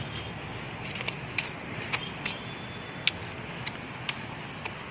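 Dry twigs and brush snapping and crackling in about ten sharp, irregular cracks as someone moves through scrub, over a steady background hiss.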